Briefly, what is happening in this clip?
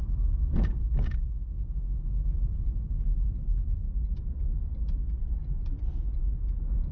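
A car driving: a steady low rumble of engine and road noise.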